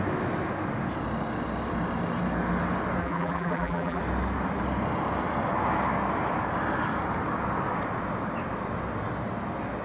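City road traffic: a steady hum of cars, with one vehicle passing and swelling loudest about five to six seconds in.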